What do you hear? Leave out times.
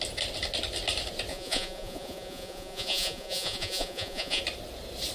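Typing on a computer keyboard: irregular key clicks.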